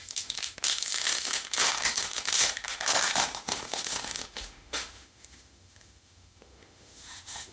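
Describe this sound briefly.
Foil wrapper of a Yu-Gi-Oh! booster pack being torn open by hand.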